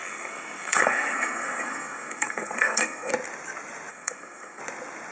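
Sharp metallic click about half a second in, with a short ringing tail, then a few lighter clicks and knocks: a picked-open ASSA 2 padlock being handled in a vise.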